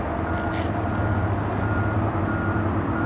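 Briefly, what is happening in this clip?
Riverside ambience: a steady low engine rumble from traffic, with a vehicle's reversing beeper pulsing throughout.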